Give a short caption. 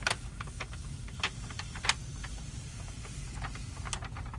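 A large rolled paper map crinkling and crackling as it is unrolled by hand.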